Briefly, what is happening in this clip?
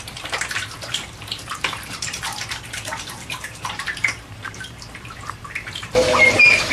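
Ducklings paddling in a bathtub: small splashes, drips and trickles of water.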